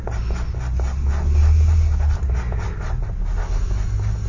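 Pastel pencil scratching across textured pastel paper in many short, quick shading strokes.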